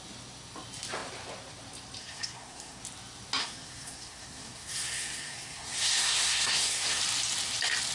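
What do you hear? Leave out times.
Hot cooking oil in a wok sizzling as raw turon (banana and jackfruit spring rolls) fry.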